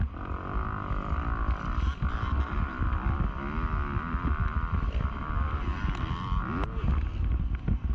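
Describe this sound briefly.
Dirt bike engine running hard on a motocross track.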